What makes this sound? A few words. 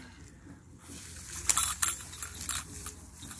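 bird wings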